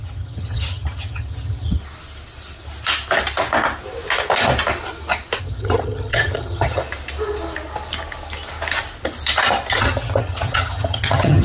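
French Bulldog and Chihuahua puppies' claws clicking and scratching on a wooden floor and plastic potty tray as they play, in irregular clusters, with a heavier thump near the end.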